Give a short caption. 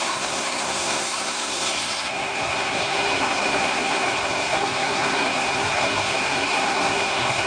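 Stationary belt sander starting up and running with a steady whine.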